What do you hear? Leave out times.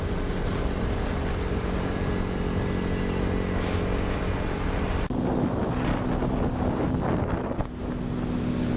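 Scooter engine of a GY6-powered Honda Ruckus running steadily at cruising speed, with wind rushing over the camera.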